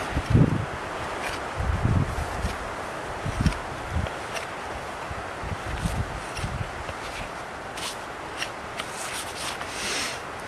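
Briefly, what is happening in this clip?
Knife carving a wooden tent stake.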